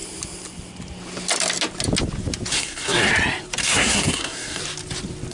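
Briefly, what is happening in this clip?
Handling noise as a redfish is worked out of a landing net and laid on a fiberglass boat deck: scattered clicks, bumps and net rustling.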